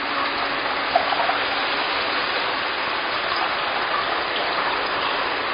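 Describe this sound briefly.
Steady trickle and splash of an aquarium's circulating water over a low steady hum.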